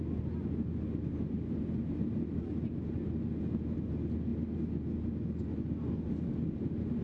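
Cabin noise of a Boeing 737-800 climbing after takeoff, heard from a seat over the wing: its CFM56-7B turbofans and the airflow make a steady low drone that doesn't change.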